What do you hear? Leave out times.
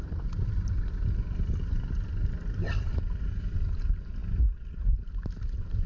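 Low, fluctuating rumble of wind buffeting the microphone and water washing against the hull of a wooden outrigger fishing boat while a net is hauled aboard.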